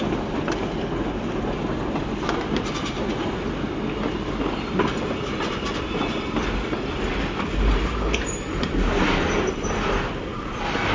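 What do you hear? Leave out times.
Diesel switcher locomotive hauling passenger coaches slowly past: a steady rumble of engine and rolling wheels.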